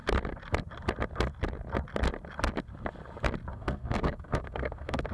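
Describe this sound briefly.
Wind rushing over the microphone as a Goya FXR 125 windsurf board planes fast across choppy water, the hull knocking on the chop in rapid, irregular hits.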